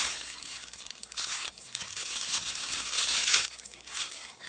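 Bubble wrap and a plastic pouch crinkling and rustling as a camera body is unwrapped by hand, in several bursts, loudest right at the start and again around three seconds in.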